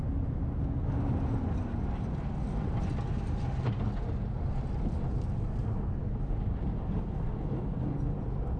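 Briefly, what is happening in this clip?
Pickup truck driving on snowy roads: steady engine hum with road noise.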